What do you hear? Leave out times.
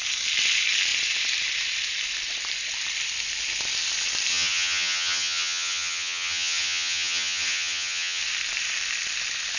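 Angus beef steaks sizzling steadily in a hot cast iron grill pan.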